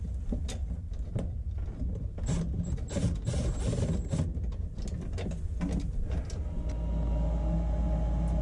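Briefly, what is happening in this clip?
Tools and parts clicking and knocking inside a Goodman gas furnace over a steady low hum.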